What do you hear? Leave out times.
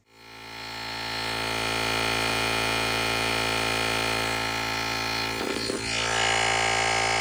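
A few light clicks.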